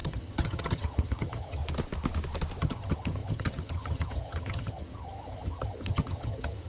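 Typing on a computer keyboard: irregular runs of key clicks, with a low hum coming and going underneath.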